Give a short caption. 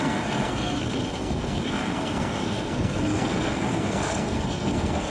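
Morbark HT1684 Predator tracked shredder working, its 500 hp engine running steadily under load with a steady whine held over the din. The slow-speed shredder grinds the waste wood.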